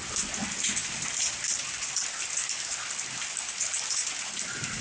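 Heavy rain in a hailstorm, a steady hiss with irregular sharp ticks of hailstones striking, several a second, and one louder hit near the end.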